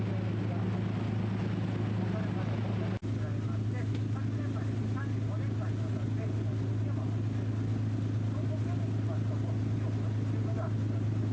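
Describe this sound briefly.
A cruise boat's engine running steadily with a deep, even drone, heard on board.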